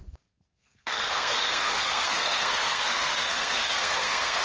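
A short low thump, then a moment of silence, then a sudden steady hiss like heavy rain starting about a second in, with faint high chirps over it.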